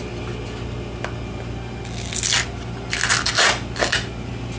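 A plastic spice shaker of dry seasoning being shaken in several short rattling bursts, starting about two seconds in.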